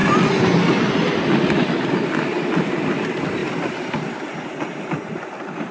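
Hard plastic wheels of battery-powered Power Wheels ride-on toys rumbling and clattering over a concrete driveway, growing steadily fainter as the toys drive away.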